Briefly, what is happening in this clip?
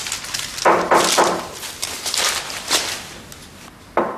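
Wooden thunks and knocks as a desk drawer is handled.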